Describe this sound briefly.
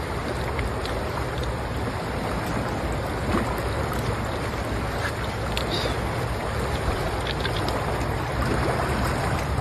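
River water flowing past bankside rocks, a steady rushing wash.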